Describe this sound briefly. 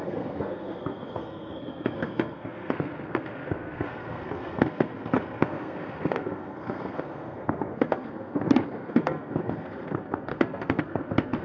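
Many fireworks going off at once across a city.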